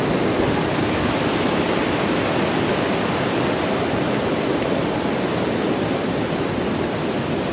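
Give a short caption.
Waterfall rushing: a steady, dense sound of falling water that does not change.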